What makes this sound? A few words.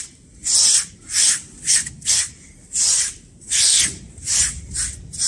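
grooming tool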